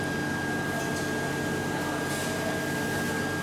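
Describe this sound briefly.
Steady rush of forced air from a foundry pit furnace's blower, with a low hum and a constant thin high whine.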